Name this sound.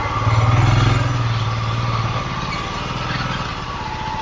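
motorcycle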